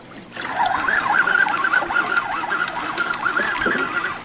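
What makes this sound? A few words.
fishing reel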